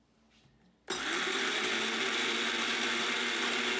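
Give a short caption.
Countertop blender grinding dry maisena biscuits into crumbs.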